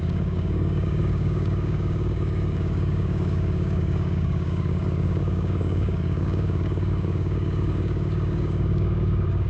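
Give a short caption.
Ducati Scrambler Desert Sled's air-cooled 803 cc L-twin running under way on the road. The engine note steps up and down in pitch several times as the revs change.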